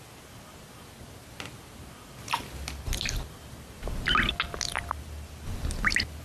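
A few short, wet squelching and squishing sounds from a slippery, jelly-like object being handled, starting about two seconds in, with a cluster near the middle.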